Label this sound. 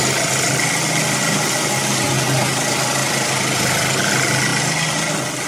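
sewing machine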